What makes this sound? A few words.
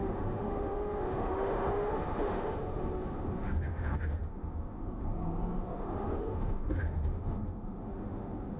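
car engine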